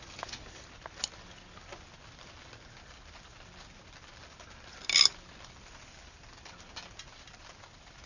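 A steel quiet baffle being worked into a chrome motorcycle exhaust tip by hand: a few light clicks, then one brief louder scrape about five seconds in.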